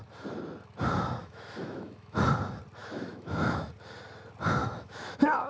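A person breathing hard after exertion, with a loud breath about every second. There is a short voiced sound near the end.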